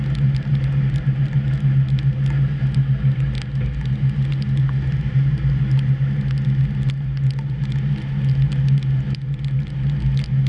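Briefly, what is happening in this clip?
An old HÉV electric suburban train running steadily, heard from the driver's cab: a constant low hum with a scatter of short sharp clicks and crackles.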